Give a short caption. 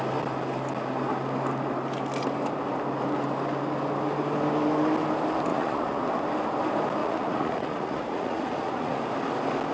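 Car engine heard from inside the cabin at track speed.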